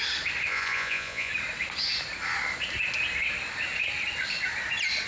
Soundscapes > Other
AMB-Morning,Rooster,Closeup,Crow,OtherBirds-Satungal,Kathmandu,Nepal-12Jul2025-0504H
Morning ambience with rooster, crow, and other birds recorded with iPhone 14 internal microphone. Recorded in Satungal, Kathmandu, Nepal.